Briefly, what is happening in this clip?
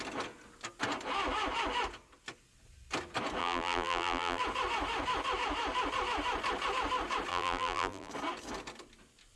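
Diesel engine of an old John Deere backhoe being cranked over by its starter motor in several long bursts with pauses between, turning over rhythmically without catching.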